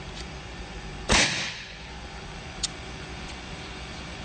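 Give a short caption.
A single suppressed shot from a .380 pen gun fitted with a GSL Boss 9mm suppressor.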